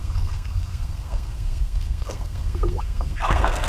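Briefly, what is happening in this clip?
Water trickling and lapping around a kayak over a steady low rumble.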